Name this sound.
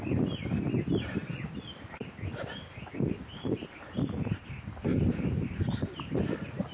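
footsteps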